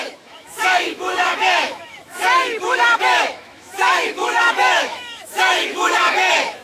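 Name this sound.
crowd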